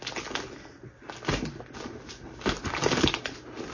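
Plastic shrink wrap on two foam pillows crinkling and rustling as the pillows are handled and lifted out of their box, in irregular bursts, loudest about three seconds in.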